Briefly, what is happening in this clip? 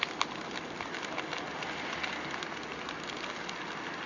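Grass and brush fire burning: a steady rushing noise full of frequent sharp crackles and pops.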